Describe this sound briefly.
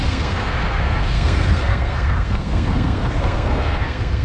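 Wind buffeting a GoPro Hero 8 Black's microphone during a fast ski descent: a steady heavy rumble.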